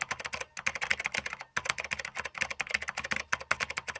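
Rapid typing on a keyboard: quick runs of key clicks, about ten a second, broken by two brief pauses in the first two seconds.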